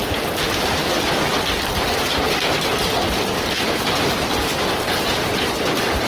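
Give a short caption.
Steady heavy rain from a thunderstorm falling on grass and a pond, dense with sharp drop hits.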